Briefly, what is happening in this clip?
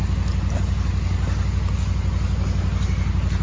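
Honda Rancher 420's single-cylinder four-stroke engine idling steadily with an even, rapid low pulse.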